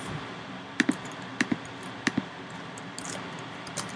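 Typing on a computer keyboard: a few separate key clicks about half a second apart, then a quick run of fainter taps near the end.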